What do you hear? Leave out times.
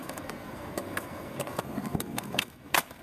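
Skateboard wheels rolling over paving stones, with several sharp clacks of the board striking the ground and ledge as tricks are popped and landed.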